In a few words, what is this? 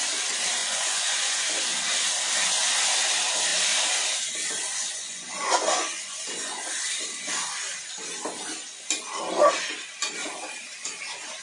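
frying pan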